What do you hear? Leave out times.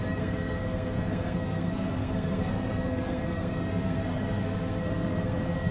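Steady drone of a helicopter's engine and rotor heard from on board, with a constant thin high whine over it.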